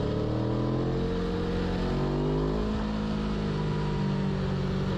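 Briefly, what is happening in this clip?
Aprilia Tuono V4 Factory's V4 engine under way, its pitch climbing under throttle and dropping sharply several times as the rider shifts or rolls off, with steady wind rush underneath.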